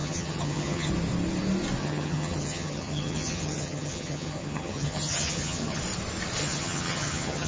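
A wire whisk stirring a thick yogurt-and-spice marinade in a ceramic bowl: faint swishing and scraping strokes at uneven intervals, coming more often in the second half.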